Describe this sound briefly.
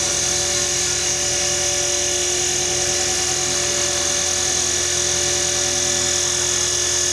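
Align T-Rex 450 XL electric radio-controlled helicopter hovering: a steady high whine from the motor and gears over the hum of the spinning rotor blades.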